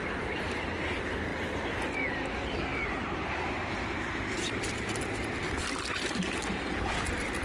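Steady riverside outdoor ambience with a few faint high chirps. About five and a half seconds in, a short cluster of rattling and splashing noises as a fishing magnet on its rope is thrown back into the river.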